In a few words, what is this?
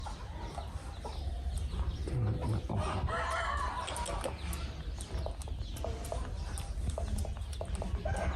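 rooster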